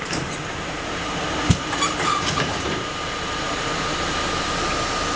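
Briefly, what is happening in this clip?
Subway train heard from inside a moving car: a steady rumble and rattle with a thin, steady whine.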